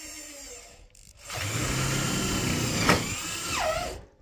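Cordless drill driving a screw into corrugated metal roofing sheet. A short, quieter spin comes first. About one and a half seconds in, a louder run of roughly two and a half seconds follows, with a sharp crack partway through, and the motor's pitch falls away as it stops near the end.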